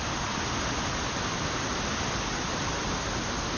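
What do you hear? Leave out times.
Waterfall rushing.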